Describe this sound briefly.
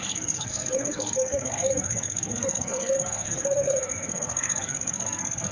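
Insects stridulating.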